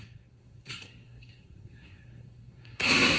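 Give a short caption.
Small remote-control toy car's electric motor and gears whirring in bursts as it is driven.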